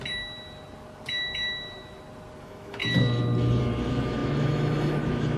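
Samsung microwave oven keypad beeping as buttons are pressed, four short beeps with the last one longer. The oven then starts and runs with a steady low hum.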